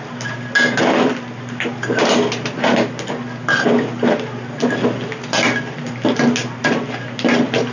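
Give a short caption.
Metal spatula scraping and knocking against an aluminium wok as pork skin is stirred in its rendered fat, cooking down for chicharon.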